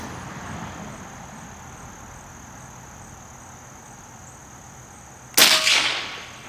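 .22 air rifle firing once, about five seconds in: a single loud, sharp crack from a light 3D-printed steel-core pellet leaving the muzzle at supersonic speed. The crack fades over about a second.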